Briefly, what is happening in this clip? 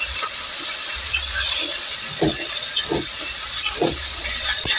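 Raw prawns, sliced onions and green chillies sizzling in oil in a kadai while a metal spatula stirs and scrapes through them, with irregular scrapes and clicks.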